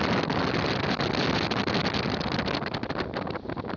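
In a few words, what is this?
vehicle wind noise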